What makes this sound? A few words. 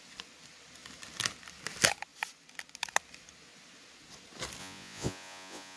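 handling noise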